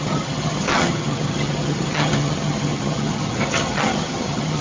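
Sheet-metal baking trays clanking as they are handled and set down: four sharp knocks, one about a second in, one about two seconds in and a quick pair near the end. A steady machine hum runs underneath.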